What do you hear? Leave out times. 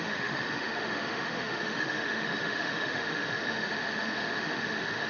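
Railway level crossing audible warning alarm sounding continuously as a steady high-pitched tone while the barriers are down and the red lights flash.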